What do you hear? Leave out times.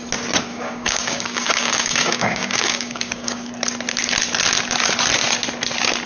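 Plastic bag of shredded cheese crinkling in several irregular bursts as handfuls are pulled out and sprinkled over a bowl of beaten eggs. A faint steady hum runs underneath.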